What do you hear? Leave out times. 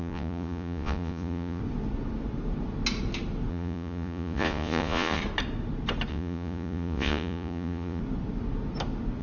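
Plastic covers and parts inside a Xerox WorkCentre copier being unlatched and pulled out by hand.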